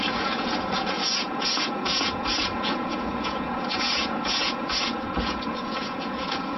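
Sandpaper rubbed by hand along the edge of a thin balsa-wood strip, a glider's elevator, rounding the edge. Faint short strokes, about three a second, in runs with brief pauses.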